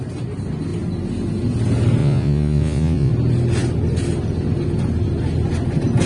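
MAZ-203 city bus driving, heard from inside the passenger cabin: a steady low rumble of the drive and the road, with a hum that grows louder about one and a half seconds in and a few faint knocks.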